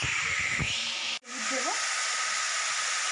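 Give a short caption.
Diced vegetables frying in an aluminium kadai on a gas burner: a steady hiss.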